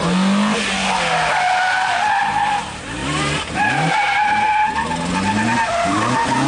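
Car engine revving up and down hard while its tyres squeal in long stretches, three or four times, as the car is flung through tight autotest turns.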